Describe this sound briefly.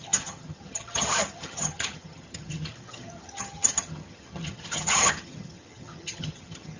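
Hand saddle-stitching of veg-tan leather.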